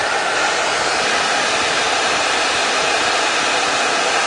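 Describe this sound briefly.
Hot Tools handheld hair dryer running steadily, blowing hot air at close range onto crayon wax on a canvas to melt it. Its whoosh shifts a little in tone a couple of times as it is moved over the surface.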